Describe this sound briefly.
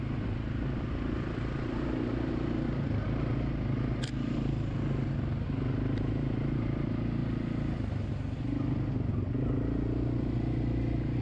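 ATV (quad bike) engine running steadily while being ridden along a trail, heard up close from the rider's seat.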